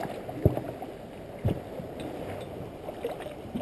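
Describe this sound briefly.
Inflatable pontoon boat being rowed along a river bank: water splashing and lapping at the oars and pontoons, with a few sharp knocks spread through.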